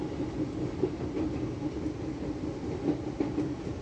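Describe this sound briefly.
Inside a Fujikyu Railway electric train running along the line: the steady rumble of wheels on rail, with a few sharp clacks over the track.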